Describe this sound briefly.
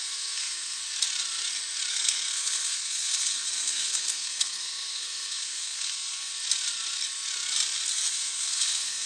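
Plastic K'nex ride mechanisms running: a continuous dense clicking and rattling of plastic gears and drive parts, with a faint steady whine underneath.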